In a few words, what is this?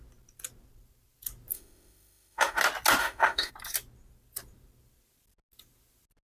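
tape dispenser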